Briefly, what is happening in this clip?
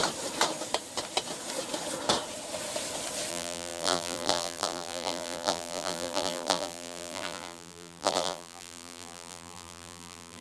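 Food sizzling in a hot wok while a metal spatula scrapes and clanks against it in quick, irregular strokes.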